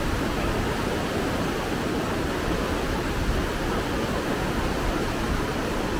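Whitewater rapids of a river running high, a steady rushing of water.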